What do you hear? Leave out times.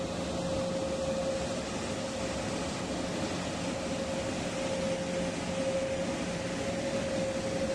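Airbus A340-600 jet engines running at idle: a steady rushing noise with a constant whine.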